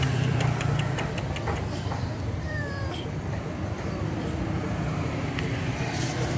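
A stray kitten meowing in short falling calls, over a low steady hum.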